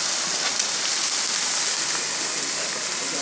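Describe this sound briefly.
Fried eggs and beef patties sizzling on a hot flat-top griddle, a steady high hiss.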